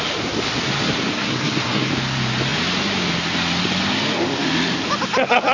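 Off-road 4x4's engine pulling hard as it drives down into and through a mud pit, its pitch rising about halfway through, over the steady rush of mud and water thrown up by the tyres.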